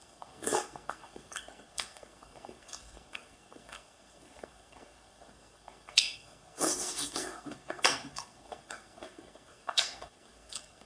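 A man eating: chewing and mouth smacking, with short, sharp clicks of chopsticks against a pan and plate. The loudest run of noises comes in the second half.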